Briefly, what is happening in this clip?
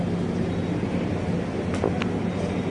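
Steady low rumble and hum of background noise.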